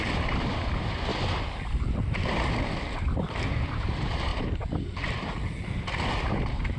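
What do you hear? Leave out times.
Mountain bike ridden fast downhill: wind buffeting the camera microphone, with the tyres and bike rumbling and rattling over dirt and wooden trail features and many short knocks.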